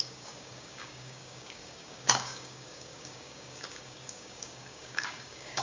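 Homemade borax-and-glue slime (gak) squeezed and pulled apart by hand, making short wet squelches and sticky clicks, the loudest about two seconds in. A faint steady hum lies underneath.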